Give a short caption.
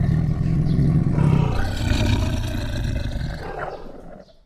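Tiger growling and roaring in deep rumbles.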